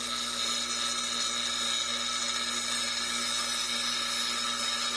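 Central Machinery bench grinder running steadily at speed, its fine wheel grinding the edge of a steel wood-lathe chisel to finish sharpening it.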